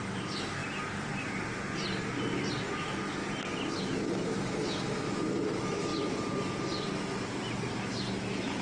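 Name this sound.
bird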